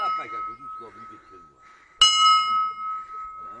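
Large rusty hanging bell being rung: the ring from a stroke just before fades, then it is struck again loudly about two seconds in, with one steady ringing note and overtones dying away.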